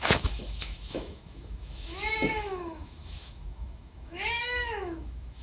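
A domestic cat meows twice, two separate calls that each rise and fall in pitch, about two seconds apart. A sharp click comes shortly before the first meow.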